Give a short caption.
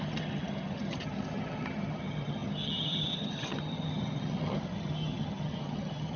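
Steady low mechanical hum, like a motor or engine running.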